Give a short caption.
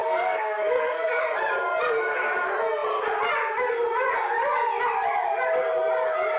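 A pack of Alaskan malamutes and huskies howling together in a 'woo-woo' singing chorus.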